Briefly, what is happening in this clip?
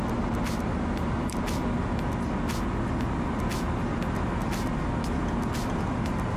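Boat engine running steadily.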